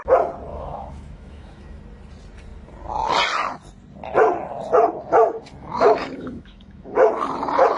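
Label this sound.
dog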